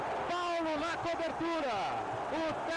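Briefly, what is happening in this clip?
Only speech: a male television commentator narrating the match in Portuguese, talking quickly and continuously.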